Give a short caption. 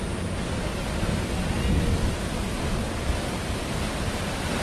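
Sea waves washing on a rocky shore, with wind rumbling on the microphone.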